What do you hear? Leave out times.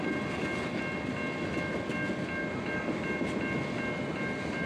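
Freight cars of a manifest train rolling past: a steady rumble and clickety-clack of steel wheels on rail.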